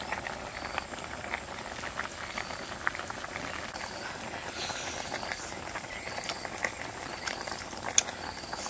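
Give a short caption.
Soup bubbling steadily in a large pot over a portable gas stove, with occasional sharp clicks of spoon and chopsticks against a plate.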